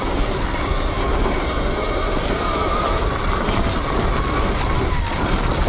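Sur-Ron electric dirt bike riding along: the electric motor's thin whine rises slightly in pitch and then eases off, over a loud steady rush of wind and rolling noise.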